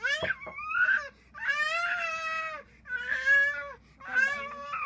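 A toddler crying hard in a run of high-pitched wails, each about a second long with short breaths between, in protest at being made to take medicine.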